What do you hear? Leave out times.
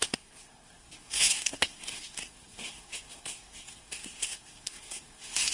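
Irregular short rustles and tearing of old, dry strawberry leaves being pulled off the plants by gloved hands, each leaf snapped away sideways with its stalk.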